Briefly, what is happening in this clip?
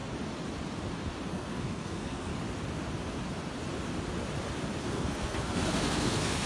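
Heavy storm surf breaking against a rocky shore: a steady rush of waves and wind.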